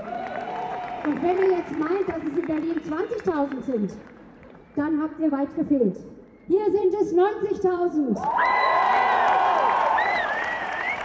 speaker announcing numbers of anti nuke protesters in germany. 90000 in berlin, the numbers laters rise up to 120000